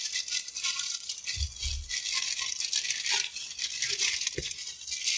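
Paper fast-food burger wrapper crinkling and rustling as it is opened by hand, with a soft knock about four and a half seconds in.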